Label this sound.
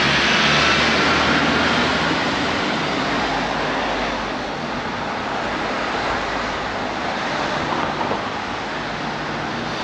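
road traffic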